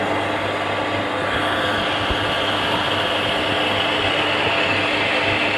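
Electric surface water pump running steadily, a low motor hum with a high whine that grows stronger about one and a half seconds in. The pump runs but, by the owner's account, does not build pressure even with the water closed off.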